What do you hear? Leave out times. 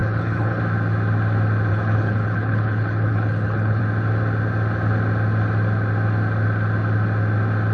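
Beechcraft Baron B55's piston engines and propellers running steadily in flight, an even drone heard inside the cockpit.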